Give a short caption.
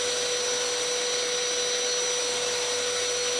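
A shop vacuum drawing dust through a surface grinder's extraction hood, running together with the Eagle Mk1 surface grinder as its wheel takes light passes over steel parallels. The sound is a steady whine with a constant hum-like tone over an even hiss, unchanging in level.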